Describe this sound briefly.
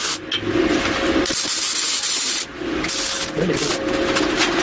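MIG welder laying weld beads on steel fork tubing.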